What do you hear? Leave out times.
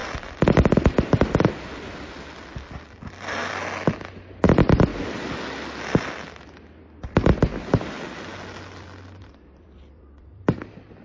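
Fireworks display going off.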